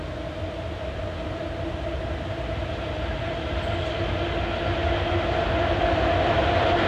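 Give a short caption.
ET41 twin-unit electric locomotive running light and approaching. A rushing rail noise and a steady droning tone grow steadily louder as it nears.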